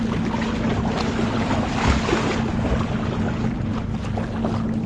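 Kayak on open river water: paddle splashes and water noise with wind on the microphone, over a steady low drone.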